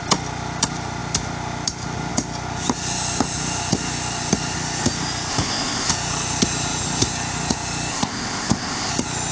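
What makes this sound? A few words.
hand tamper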